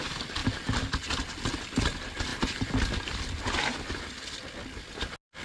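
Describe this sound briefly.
Mountain bike riding fast down a rocky trail: a constant irregular clatter and rattle of tyres hitting rocks, with the chain and frame shaking.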